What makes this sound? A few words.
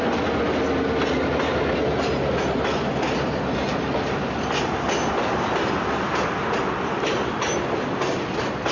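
freight train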